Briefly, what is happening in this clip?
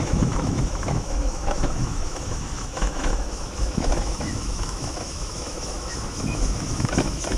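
Electric dirt bike ridden over a bumpy forest dirt trail: uneven knocks, rattles and thuds from the bike and its tyres on the ground.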